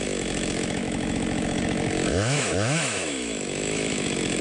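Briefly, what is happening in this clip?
Stihl MS 462 C-M two-stroke chainsaw sawing through spruce at full throttle. The engine note rises and falls as the throttle is eased and opened again between cuts.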